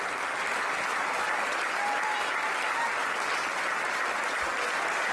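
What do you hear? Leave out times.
Theatre audience applauding steadily, a dense, even clapping that holds at one level throughout.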